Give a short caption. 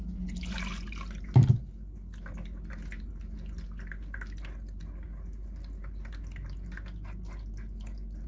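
Hands squeezing and rubbing wet ground maize through a chiffon-cloth sieve over a bowl, with faint squelching and liquid dripping as the starch water is pressed out.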